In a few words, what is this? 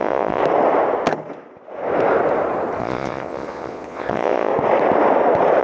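gunshot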